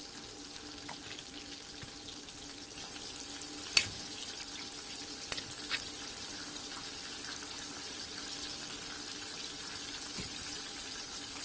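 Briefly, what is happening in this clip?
Chicken pieces sizzling steadily in hot oil in a small pan, with a few sharp clicks as a metal spoon turns them against the pan.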